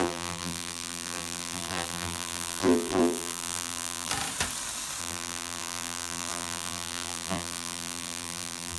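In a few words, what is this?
frying food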